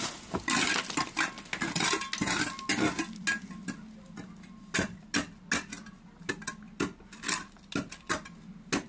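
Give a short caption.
A small steel trowel tapping and scraping against concrete blocks, chipping dried mortar off the foot of a plastered wall, with bits of rubble clinking.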